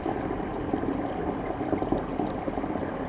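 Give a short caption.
Steady rushing and bubbling of water pouring into a tank, heard through a submerged camera.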